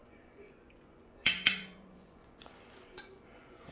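Metal fork clinking against the stainless steel inner pot of an electric pressure cooker: two sharp clinks in quick succession about one and a half seconds in, with a brief ring, then a couple of lighter clicks.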